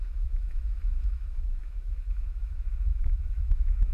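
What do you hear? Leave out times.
Wind buffeting an action camera's microphone while sliding downhill on snow: a loud low rumble that rises and falls with the gusts, over a faint hiss of sliding on the snow.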